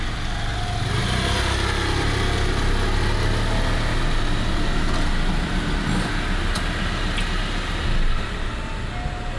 南湖, Dahu Township, Miaoli County - Night highway
Night highway, Outside the convenience store, traffic sound, Insect beeps, Binaural recordings, Sony PCM D100+ Soundman OKM II